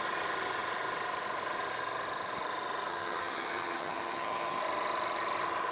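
Eiki 16mm sound projector running: a steady mechanical noise from its motor, fan and film transport, with a steady high hum that grows a little stronger in the second half.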